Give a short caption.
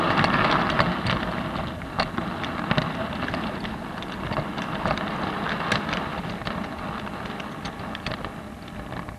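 Model train running along the track: a steady rolling rumble of wheels on rail, with irregular clicks as the wheels cross rail joints and points.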